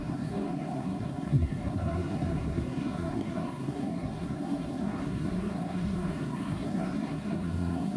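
Off-road 4x4 vehicle's engine running steadily, a low drone.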